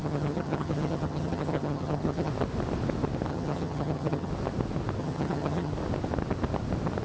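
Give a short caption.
Steady wind rush and road noise on the microphone of a camera mounted outside on a moving car's bonnet, an even low rumble without breaks.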